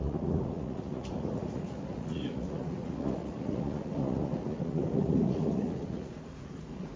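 Thunder rumbling over steady rain: the rumble fades, swells again about four and a half seconds in, then dies away.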